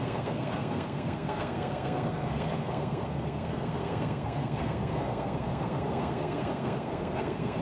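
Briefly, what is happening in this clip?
Nishitetsu limited express train heard from inside the passenger car while running: a steady low rumble and rattle of the car, with scattered clicks from the wheels on the rails.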